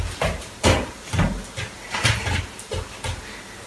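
A dog's paws stepping and shifting on an inflatable K9FITbone balance board and spiky half-ball balance pods: a run of irregular dull thumps and knocks, about eight in four seconds.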